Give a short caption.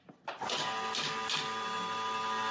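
Pneumatic nail gun firing nails into pine pallet boards, in quick bursts of two to five sharp shots with short pauses between.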